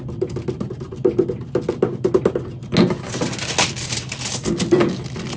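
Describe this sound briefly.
A tint brush dabbing and stroking hair colour onto hair swatches on aluminium foil: many quick, irregular taps and brushing strokes. Aluminium foil crinkles as it is folded over the swatches.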